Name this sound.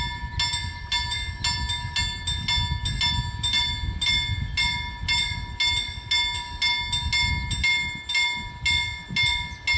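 crossing bell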